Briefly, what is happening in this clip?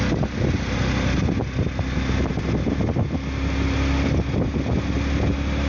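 Auto rickshaw riding along a road, heard from inside the open cab: the engine drones steadily under a rush of wind, with frequent short rattles and knocks.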